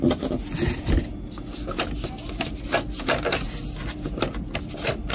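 Foam darts being pushed into a Nerf blaster's plastic dart channel: irregular light plastic clicks and rustling from handling, the sharpest clicks about three seconds in and near the end.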